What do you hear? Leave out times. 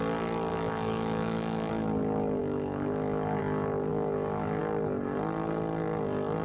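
Off-road vehicle engines (ATV or UTV) running steadily. Their pitch dips and rises a few times with the throttle.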